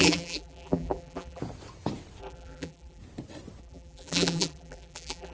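Scissors cutting through packing tape on a cardboard box: a run of short snips and scrapes, a pause about two and a half seconds in, then more cutting and handling.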